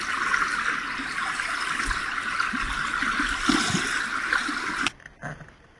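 Fast-flowing river rapids rushing steadily, cutting off suddenly about four and a half seconds in.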